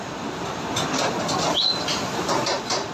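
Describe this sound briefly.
Steady roar of commercial gas burners and the extraction hood.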